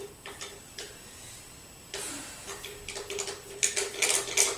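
A series of light, sharp clicks and ticks, sparse at first, then coming thick and louder from about two seconds in.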